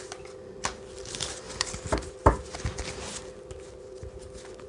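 Oracle cards being handled and laid on a cloth-covered table: a few light taps and short slides of card, with a firmer tap about two and a half seconds in. A faint steady hum runs underneath.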